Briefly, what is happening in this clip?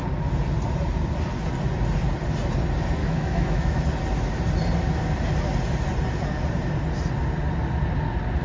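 Steady low rumble of an Arlanda Express electric train running, heard from inside the passenger carriage.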